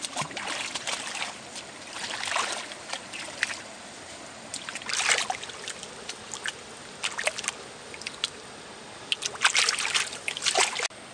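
Bare feet splashing and swishing in shallow stream water, in irregular bursts of splashes that stop abruptly about eleven seconds in, leaving a steady hush of flowing water.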